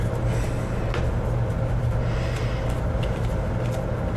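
Foil wrapper of a Panini Prizm basketball card pack crinkling as it is torn open and a stack of cards is slid out, with one sharp click about a second in, over a steady low hum.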